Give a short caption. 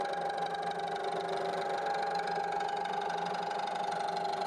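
Bridgeport milling machine running at about 600 RPM.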